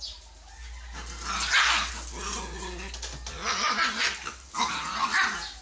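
Dogs barking while they play-fight: a loud bark about one and a half seconds in, then a quick run of shorter barks in the last two and a half seconds.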